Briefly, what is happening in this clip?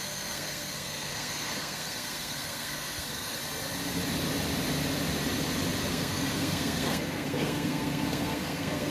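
Hydraulic power pack of a Francis Shaw K1 intermix rubber mixer running during a dry test with the rotors stopped: a steady machine hum.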